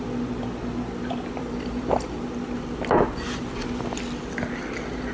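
A person drinking soda from a glass: faint swallowing, then one sharp knock about two and a half seconds in as the glass is set down on a wooden table.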